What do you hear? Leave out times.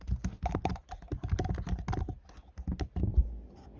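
Typing on a computer keyboard.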